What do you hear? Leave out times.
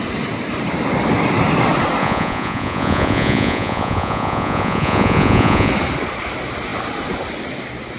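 Small surf breaking on a sandy beach and washing up the shore.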